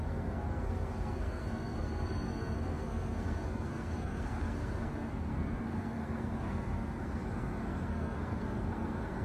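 Diesel road-switcher locomotives running with a steady low drone as they pull a covered hopper away at walking pace.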